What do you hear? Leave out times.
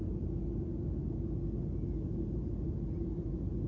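Cabin noise of a Boeing 737-700 airliner in flight: the steady drone of its CFM56-7B turbofans and rushing air, with a steady low hum running through it.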